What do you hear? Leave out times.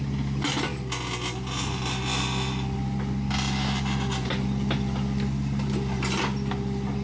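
Kubota mini excavator's diesel engine running steadily while the machine works, with several sharp knocks and clanks and a few stretches of hissing noise.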